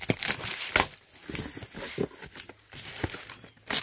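Utility knife slitting the packing tape on a cardboard box: a run of irregular scrapes and taps on the cardboard.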